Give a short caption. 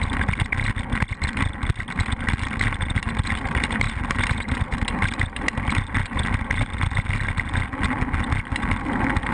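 Steady wind rush and road rattle on an action camera's microphone mounted on a moving bicycle's handlebars, a loud, even rumble with no break.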